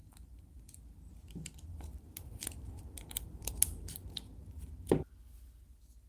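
Jointed hard-resin glidebait being turned in the hands: a run of light clicks and taps as the body sections and hardware move. It ends in one louder knock a little past the middle.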